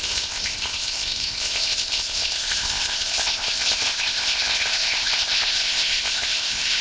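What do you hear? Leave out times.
Fish pieces frying in hot oil in a nonstick pan: a dense, steady sizzle full of fine crackles, growing a little louder, as the pieces are turned with a fork.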